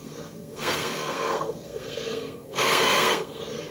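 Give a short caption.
A man slurping instant ramen noodles in a series of short, noisy slurps.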